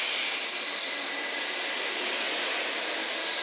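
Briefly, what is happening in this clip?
JR West Class 923 Doctor Yellow Shinkansen inspection train pulling out and gathering speed: a steady rush of wheel and running noise with a faint motor whine that slowly rises in pitch.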